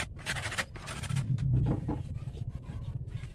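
Handsaw cutting dry driftwood by hand: raspy back-and-forth strokes, about one a second, with the last stroke ending about half a second in. After that, fainter, lower sounds.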